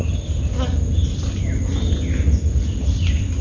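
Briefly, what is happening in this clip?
Forest swamp ambience: a steady high drone of insects with many short falling chirps of birds scattered through it, over a steady low rumble.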